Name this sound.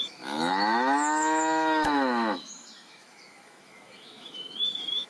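cow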